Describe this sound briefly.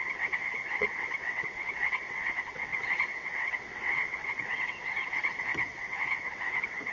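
A dense chorus of many Pacific tree frogs (Pacific chorus frogs) calling at once, a steady, unbroken mass of rapid pulsed calls.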